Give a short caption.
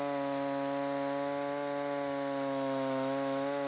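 McCulloch Pro Mac 655 two-stroke chainsaw running at high revs under load, ripping a cedar log lengthwise in a chainsaw mill. The engine note holds fairly steady with small wavers.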